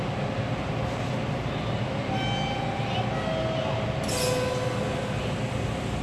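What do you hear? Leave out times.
Toronto subway train running through a tunnel, heard from inside the car: a steady, dense rumble of wheels on rail.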